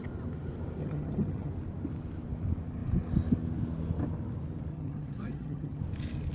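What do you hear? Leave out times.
Motorboat engine running at a low, steady idle over water slapping the hull and wind on the microphone.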